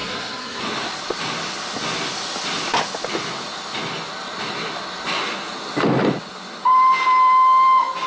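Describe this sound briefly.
Steam locomotive hissing steam, with a few sharp knocks.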